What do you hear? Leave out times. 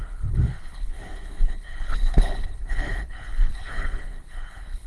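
Fast, heavy breathing inside a paintball mask, with several sharp cracks of paintball fire.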